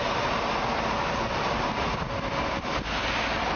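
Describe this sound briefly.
A MAX light rail train pulling away from the station.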